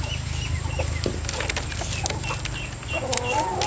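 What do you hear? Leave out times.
Chickens clucking.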